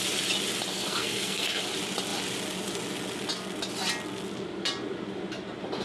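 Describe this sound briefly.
Beef and shiitake mushrooms sizzling in a wok as a metal ladle stirs and scoops them out, over a steady low hum.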